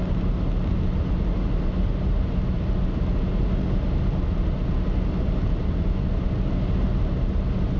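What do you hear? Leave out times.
Interior sound of a Stage 1 remapped BMW 116i F20's turbocharged 1.6-litre N13 four-cylinder, pulling at about 5,500–6,000 rpm in top gear as the car accelerates past 220 km/h. Its steady engine note creeps slowly higher, over heavy wind and road noise.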